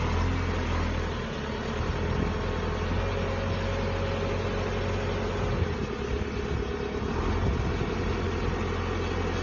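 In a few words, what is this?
backhoe loader engine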